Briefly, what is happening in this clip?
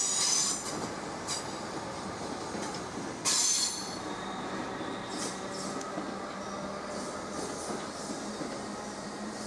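South West Trains suburban electric multiple unit running along the station platform.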